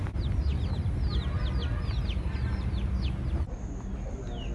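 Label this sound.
birds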